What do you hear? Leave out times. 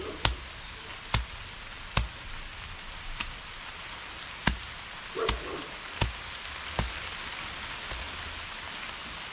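A long-handled garden tool chopping and scraping through weeds and soil: irregular sharp strikes.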